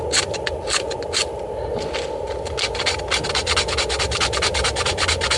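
Cherry bark being scraped into fine tinder, with short rasping strokes. The strokes come scattered at first, then several a second from about halfway in.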